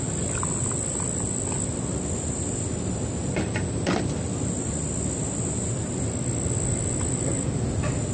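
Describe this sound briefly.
Steady high-pitched insect drone in a garden.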